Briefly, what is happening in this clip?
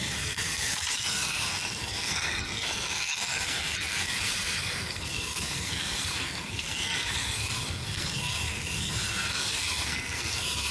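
WLtoys K989 mini RC car running on rough asphalt: its small electric motor and gears whine, rising and falling in pitch as it speeds up and slows, over a steady hiss of tyres on the road.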